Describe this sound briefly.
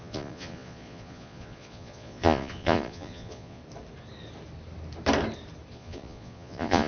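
Wooden spatula knocking and scraping against a metal pan while stirring a thick urad flour and syrup dough, giving sharp knocks at irregular intervals, some in quick pairs.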